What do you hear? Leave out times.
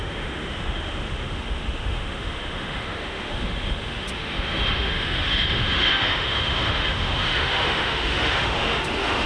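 Twin-engine Airbus A320-family jet airliner at takeoff power, rolling down the runway and lifting off.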